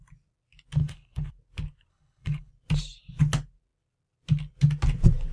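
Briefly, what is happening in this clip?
Typing on a computer keyboard: single keystrokes and short runs of clicks with pauses between, as a file name is typed in.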